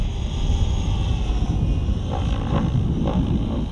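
Wind noise buffeting the microphone, loud and low, over the faint steady sound of an Align T-Rex 760X electric RC helicopter flying at low head speed.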